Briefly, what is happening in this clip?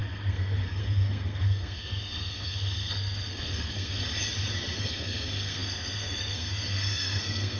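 Freight train of hopper cars rolling past: a steady low rumble with high-pitched wheel squeals that come and go.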